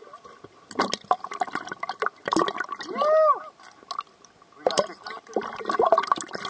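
Seawater splashing and gurgling around a camera bobbing half-submerged at the surface, in uneven bursts, with muffled voices and a single short rising-and-falling cry about three seconds in.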